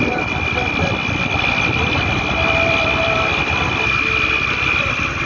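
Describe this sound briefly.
Bus engine running, heard from inside the bus.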